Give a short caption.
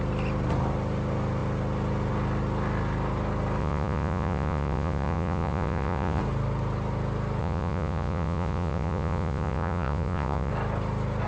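Small gas engine of a hydraulic log splitter running steadily, with a few knocks of wood being handled.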